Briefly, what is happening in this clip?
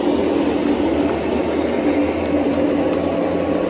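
Lionel O gauge model trains running on three-rail track: a steady running noise of metal wheels on the rails and the locomotives' motors.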